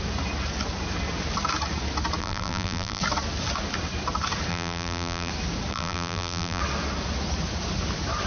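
Outdoor forest ambience: a steady high, thin hum under scattered short clicks and chirps, busiest about one and a half to three and a half seconds in.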